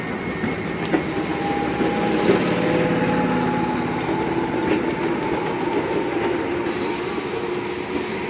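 Tokyu 8000 series electric commuter train rolling slowly past on the rails, a steady running noise with a faint motor hum and a few sharp clicks from the wheels.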